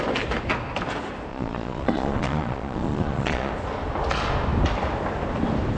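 Roller hockey play: inline skate wheels rolling on the rink surface under scattered sharp knocks of sticks and puck.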